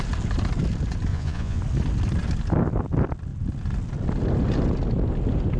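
Wind buffeting a helmet camera's microphone on a fast mountain-bike descent over dry dirt, mixed with the rattle of the bike and its tyres on the rough ground. A couple of sharper knocks come about three seconds in.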